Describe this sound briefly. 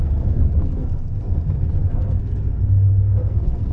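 Car driving.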